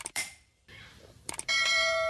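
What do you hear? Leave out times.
Hammer blows on hot steel at the anvil.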